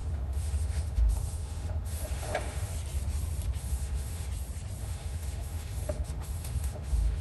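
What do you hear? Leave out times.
Applicator pad rubbing ceramic coating onto a wheel in irregular strokes.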